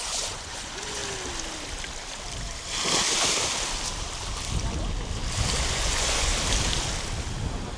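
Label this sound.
waves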